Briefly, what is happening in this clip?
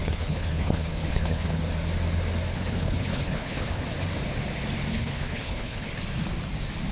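Floodwater washing and lapping across a flooded street while cars drive through it, pushing waves.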